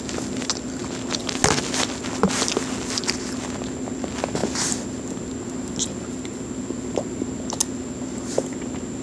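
Scattered small clicks and soft rustles, with one sharper click about one and a half seconds in, over a faint steady hum.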